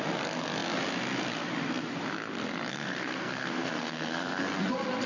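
Several supercross dirt-bike engines running hard around the track, their revs rising and falling over one another in a loud, continuous din.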